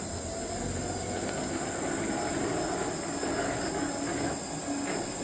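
Two-car sightseeing monorail running steadily along its track, a continuous rolling noise with a faint hum that drops away at the end.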